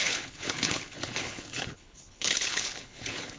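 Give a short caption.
A hand crushing and crumbling soft chunks of coloured chalk, a continuous crackly, powdery sizzle with louder crunches at intervals.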